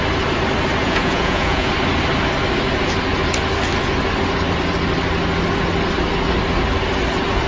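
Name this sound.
mechanical drone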